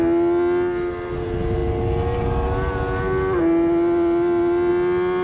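2022 BMW S1000RR's inline-four engine under hard acceleration, the revs climbing steadily through each gear. It upshifts right at the start and again about three and a half seconds in, with a rush of wind noise underneath.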